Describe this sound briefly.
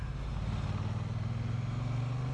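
Triumph Bonneville T100's 900 cc parallel-twin engine running under way at low speed.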